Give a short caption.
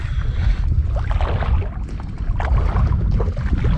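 Wind buffeting the microphone in a steady low rumble, with scattered splashes of a hooked pike thrashing at the water's surface.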